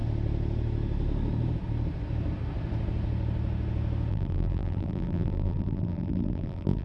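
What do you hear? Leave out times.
Diesel engine of a heavy oilfield truck running with no mufflers, heard from inside the cab as a steady low rumble.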